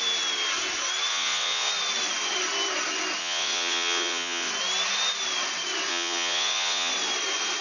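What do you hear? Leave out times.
Electric power tools working wood, in three cut-together passages.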